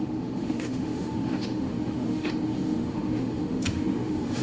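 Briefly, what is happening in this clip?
Close-up eating sounds: chewing and biting into a soft flour-tortilla falafel taco with tzatziki, with many short wet clicks and smacks. A steady low hum runs underneath.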